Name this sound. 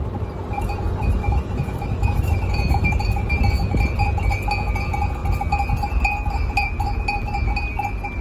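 sheep bells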